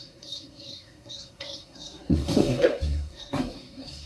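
Card payment terminal keypad beeping: a quick run of short, high beeps, about four a second, as a PIN is keyed in, followed by a brief stretch of voices and handling noise at the counter.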